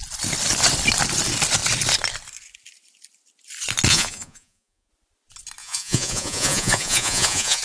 Charcoal placed into a makeshift recording bed/pallet with a fabric for dampening. Recorded with ZoomH5 at 96Hz. Raw file recordings with a bit of noise reduction.